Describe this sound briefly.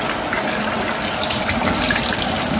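Water running steadily from a bathroom tap into the sink, with irregular splashes and trickles as hands work under the stream.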